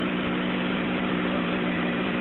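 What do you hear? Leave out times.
Steady low hum with a constant hiss, unchanging throughout, with no distinct events: background room tone of the kind made by a fan or electrical hum.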